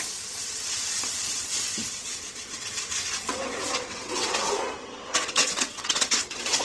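About 2.5 kg of granulated sugar poured from a plastic bag into a large aluminium pot of cooking rice and khoa, a soft hiss, then a ladle stirring in the pot and the bag handled, with a run of sharp clicks and rustles in the last two seconds.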